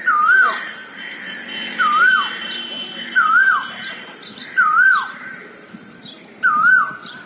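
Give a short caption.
Male Asian koel calling.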